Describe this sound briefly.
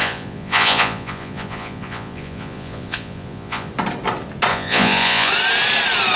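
Sharp clicks and knocks of a screw and tool being handled against a dryer's sheet-metal top panel.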